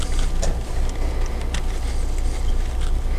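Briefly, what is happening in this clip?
Scattered small metallic clicks and taps as a magnet tool is worked into a diesel injection pump's governor housing, over a steady low hum.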